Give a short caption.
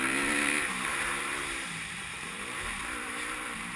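Dirt bike engine ridden hard around a motocross track, revving up and falling off again and again as the rider works the throttle through turns and straights. Several sharp low thumps are heard along the way.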